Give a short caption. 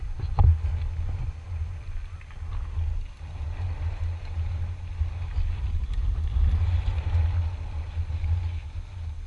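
Low wind rumble on a GoPro Hero4's microphone as a downhill mountain bike rolls over gravel and dirt.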